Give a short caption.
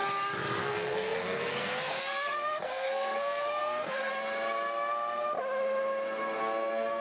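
Ferrari Formula 1 car's high-revving engine at full throttle.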